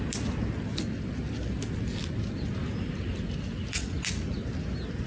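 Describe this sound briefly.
Steady low outdoor rumble with scattered sharp taps and clicks.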